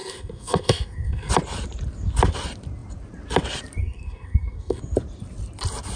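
Chef's knife cutting through ripe tomatoes on a wooden tabletop, each cut ending in a sharp knock of the blade on the wood. Four loud knocks come about a second apart, then lighter ones follow.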